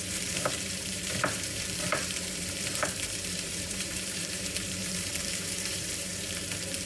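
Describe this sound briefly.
Chef's knife cutting an onion on a wooden chopping board.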